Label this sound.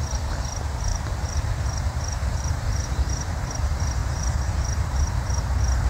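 insect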